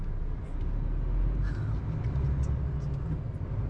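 Lorry engine running with road noise, heard from inside the cab as it drives along: a steady low drone.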